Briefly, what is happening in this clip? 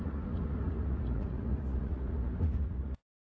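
Steady low rumble of road and tyre noise inside a Toyota car's cabin while cruising at motorway speed.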